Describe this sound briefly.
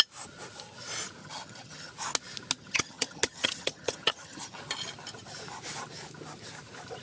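A wood fire burning under a wok, a steady faint hiss with a few small crackles. After a short break, a knife works on a flat stone, making many irregular sharp taps and scrapes as herbs and a lime are cut.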